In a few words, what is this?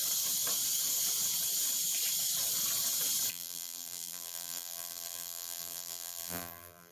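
water tap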